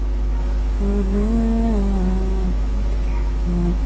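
A person humming a slow tune quietly, with held notes that rise and fall gently: one phrase starting about a second in and another beginning near the end. A steady low hum runs underneath.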